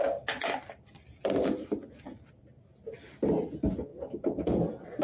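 Plastic measuring cups clattered together and set down on a stainless steel worktable. This is followed by more knocks and rustles of kitchen handling, the loudest, with dull thumps, in the second half.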